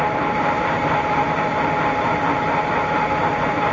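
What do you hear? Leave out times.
Wilton 2035 geared-head floor drill press running, a steady mechanical hum with a clear high tone held throughout.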